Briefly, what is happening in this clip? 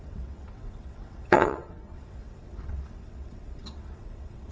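Steel spanner clanking against the Simson Schwalbe engine's alloy casing during disassembly.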